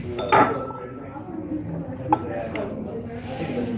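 Glassware clinking twice, a hard object knocked or set down on glass: a loud clink less than half a second in that rings briefly, and a lighter one about two seconds in.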